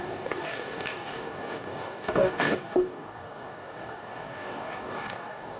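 A few light footsteps, then a cluster of loud wooden knocks about two and a half seconds in as a round red alder log is set down across the foundation logs and concrete pier blocks.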